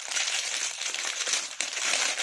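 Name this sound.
plastic wrap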